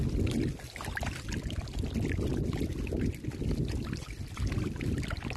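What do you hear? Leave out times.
Many fish thrashing and splashing in shallow muddy water: irregular sloshing with scattered sharp splashes over uneven surges of low rumble.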